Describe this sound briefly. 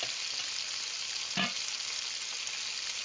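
Food frying in a hot pan.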